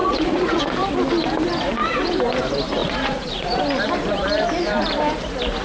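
Outdoor background of indistinct people's voices with birds chirping and calling throughout.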